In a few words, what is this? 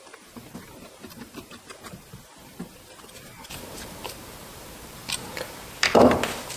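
plastic bag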